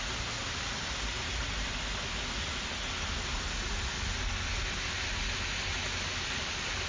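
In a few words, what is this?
waterfall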